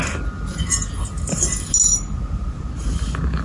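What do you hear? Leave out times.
Cat eating from a ceramic bowl: soft crunching and many small clinks against the bowl, with a few sharp ringing clinks.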